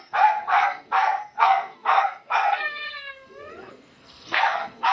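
Small dog barking in quick sharp yaps, about two a second, breaking into a long whine that falls in pitch about three seconds in, then two more barks near the end.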